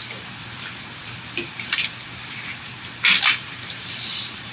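A few faint, short clicks and taps in a quiet room, the loudest a quick pair a little past three seconds in.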